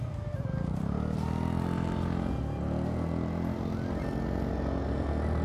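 Motor scooter engine running steadily while riding, with wind and road noise.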